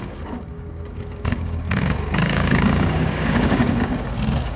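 Off-road ATV engine running under load as the machine crawls through brush, its revs rising about two seconds in and easing off toward the end, with a couple of short knocks near the start.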